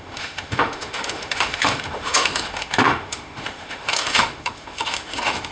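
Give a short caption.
Plastic zip tie being threaded and pulled tight by hand, its ratchet clicking in short irregular bursts, mixed with light plastic handling of the wired relay unit.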